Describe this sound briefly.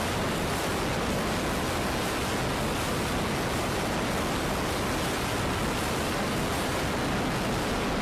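Very loud, steady wall of noise from hundreds of overlapping video soundtracks played together, blurred so that no single sound stands out.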